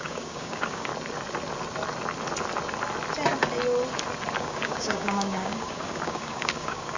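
Ginataang labong (bamboo shoots, crab and shrimp in coconut milk) boiling in an aluminium pot, with a steady, dense crackle of popping bubbles.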